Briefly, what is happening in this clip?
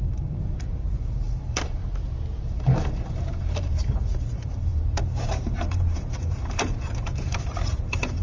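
A plastic license plate frame with a built-in backup camera being handled and fitted over a license plate on a van's door.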